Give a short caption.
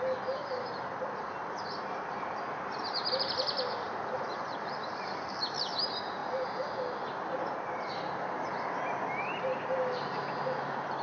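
Summer-morning room ambience: birds outside chirping and giving short rapid trills several times, with short low calls repeating, over a steady background hush.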